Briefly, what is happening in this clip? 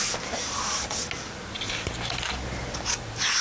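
Soft paper rustles and a few light clicks of a hardcover picture book being handled.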